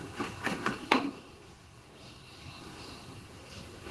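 A spatula scraping against a frying pan in several quick strokes while stirring fried onion, tomato and egg. After about a second and a half it goes quieter, with only a faint low hiss.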